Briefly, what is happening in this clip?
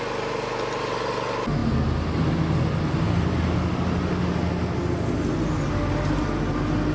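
Farm machinery running.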